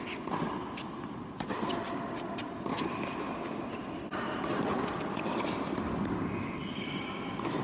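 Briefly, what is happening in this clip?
Tennis rallies on an indoor hard court.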